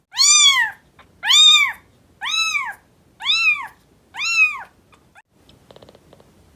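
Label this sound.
kitten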